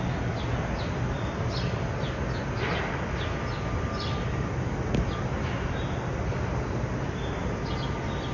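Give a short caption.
Outdoor city ambience: small birds chirping in short repeated calls over a steady low rumble of traffic.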